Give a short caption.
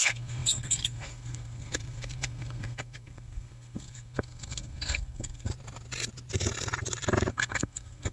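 Cordless drill spinning a flap-wheel sander in about a dozen short bursts, cleaning carbon off snowmobile power-valve parts, with a steady high whine in each burst.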